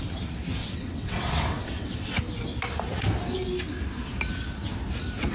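A donkey's hoof being pared with a large flat hoof-trimming blade: soft scraping cuts through the hoof horn, with a few sharp clicks in the middle and another near the end.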